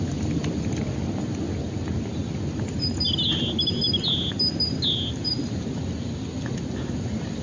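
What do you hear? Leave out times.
A small songbird singing runs of short high chirps that drop in pitch, in three bursts, while cats eat wet food from plastic bowls with soft chewing clicks.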